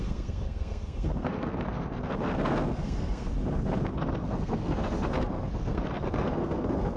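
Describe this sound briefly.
Steady wind rumble on the microphone with a motorcycle engine running underneath, heard from a motorcycle riding along a road.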